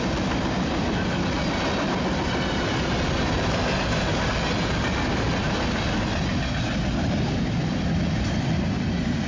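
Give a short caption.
Union Pacific mixed freight train's cars rolling past steadily, steel wheels running over the rails.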